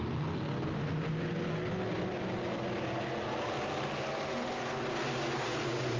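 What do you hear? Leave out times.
A pack of dirt-track sport modified race cars' V8 engines running at racing speed, a continuous loud engine noise whose pitch keeps rising and falling as the cars accelerate and lift around the oval.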